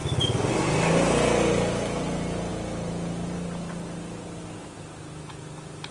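A motor vehicle's engine goes by, with a fast low pulsing at first, growing loudest about a second in and then fading away.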